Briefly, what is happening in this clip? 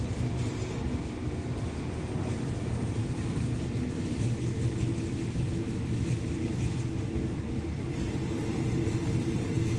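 Passenger coaches of a Thai express train moving slowly alongside the platform: a steady low rumble and hum of the train.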